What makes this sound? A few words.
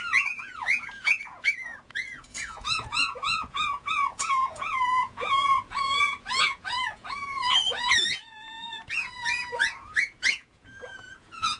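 puppy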